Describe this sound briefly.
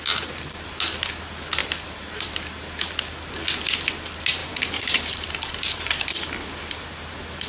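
Flat screwdriver tip working against the plastic end of an HP CF219A imaging drum unit, pushing the drum's retaining pin out bit by bit: a string of small, irregular plastic clicks.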